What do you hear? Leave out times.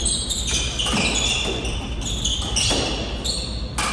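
Squash rally.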